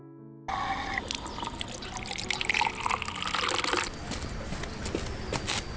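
Water pouring from a bamboo spout and splashing into a stone basin, starting suddenly about half a second in, with many small splashes and drips over the steady flow.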